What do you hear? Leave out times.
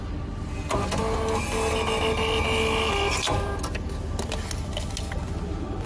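Ticket vending machine taking payment and issuing an admission ticket. A few clicks.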